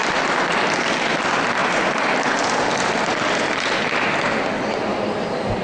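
Ringside audience applauding as a dog is gaited round the show ring, a dense patter of clapping that swells just after the start and fades away toward the end.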